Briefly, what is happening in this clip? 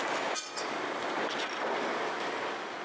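Steady outdoor rushing noise with a few short, light clinks of a utensil against a stainless-steel mixing bowl.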